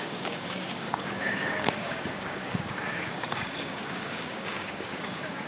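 Footsteps of a person walking outdoors, a few soft irregular knocks, over a steady rush of wind on the microphone.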